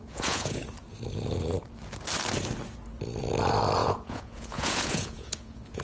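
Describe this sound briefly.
French bulldog's noisy breathing through its short nose, coming in several swelling bouts, with three sharp short bursts of noise between them.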